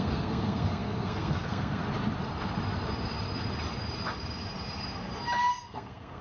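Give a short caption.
An Alsthom diesel-electric locomotive draws closer and passes on the adjacent track.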